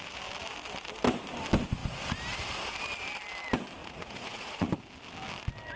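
Aerial fireworks shells bursting: about seven sharp bangs, the loudest about one and a half and four and a half seconds in, over continuous crackling from the bursts. A high held whistle sounds through the middle.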